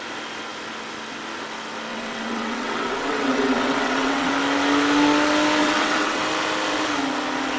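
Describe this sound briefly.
Porsche Cayman race car's flat-six engine heard from inside the cockpit, running hard at high revs. Its pitch holds steady through a slower stretch.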